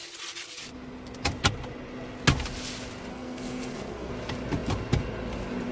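Plastic clicks and knocks from a Toyota Revo's dashboard glove box being unlatched, opened and handled: a few sharp clicks spread out over several seconds, over a faint steady hum.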